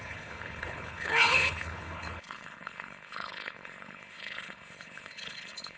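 Domestic cat purring, with one wavering meow about a second in. The low part of the purr drops away suddenly soon after, and fainter purring goes on.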